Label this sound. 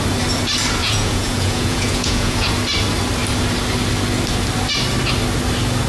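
finch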